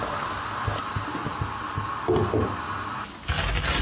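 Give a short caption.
A pot boiling with a steady bubbling hiss.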